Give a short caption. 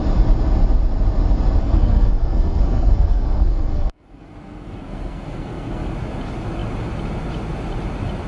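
Road noise and a deep engine and tyre rumble inside a moving car, recorded by its dashcam.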